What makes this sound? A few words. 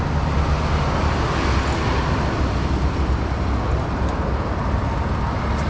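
road traffic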